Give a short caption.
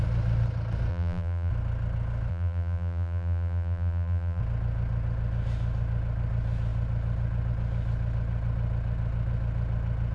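Safari jeep's engine idling steadily, a low even hum.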